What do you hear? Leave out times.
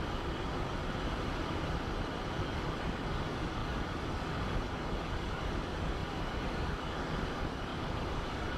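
Steady in-flight cockpit noise of a Cessna Citation Bravo: airflow and its twin Pratt & Whitney PW530A turbofans, a constant rushing hum.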